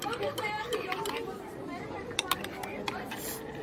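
Background chatter of other people's voices around a café table, with a few light clicks scattered through.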